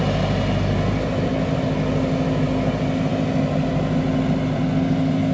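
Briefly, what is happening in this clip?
JCB backhoe loader's diesel engine working as the machine pushes soil with its front bucket.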